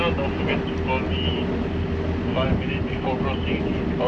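A voice coming through a handheld VHF marine radio, thin and narrow-sounding, over a steady low hum.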